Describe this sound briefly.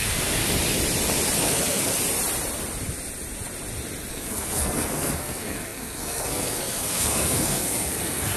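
Small Black Sea waves breaking and washing in at the shoreline.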